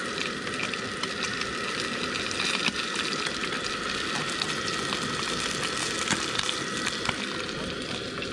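Small whole fish frying in shallow oil in a frying pan, a steady sizzle full of small crackling pops.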